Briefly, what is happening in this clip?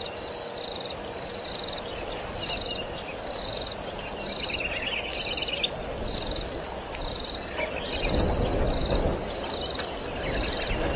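Steady chorus of insects trilling in even pulses, high-pitched, with a few bird chirps and several short sharp ticks.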